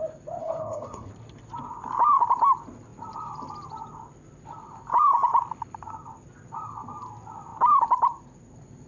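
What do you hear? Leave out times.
Zebra doves (perkutut) cooing.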